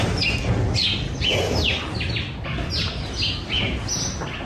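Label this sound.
bird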